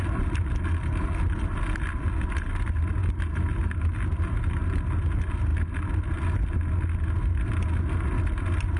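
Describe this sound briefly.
Steady loud low rumble of wind and road vibration picked up by a GoPro Hero 2 mounted on a bicycle's seat post while riding, with tyre and road noise mixed in.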